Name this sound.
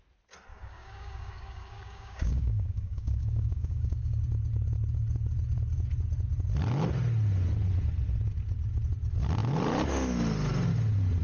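car engine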